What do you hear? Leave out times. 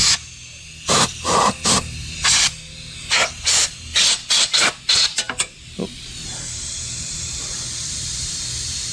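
Compressed air from a blow gun on an air-compressor hose, fired in about fifteen short hissing blasts to clear dirt and debris off a lawnmower engine.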